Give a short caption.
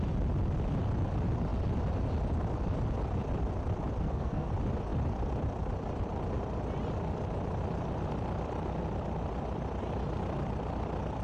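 Great Lakes biplane's piston engine and propeller running steadily, heard loud from a camera mounted on the airframe.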